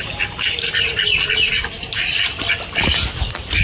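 Ducks quacking repeatedly, with a couple of low thumps near the end.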